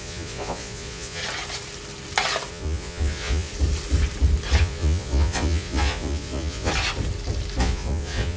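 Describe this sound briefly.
Fettuccine sizzling in a frying pan while it is tossed with metal tongs, with repeated short clicks and scrapes of the tongs against the pan.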